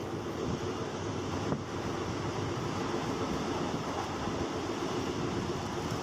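Steady running noise of a passenger train, heard from on board a carriage as it rolls along: a constant low rumble with a rushing hiss over it.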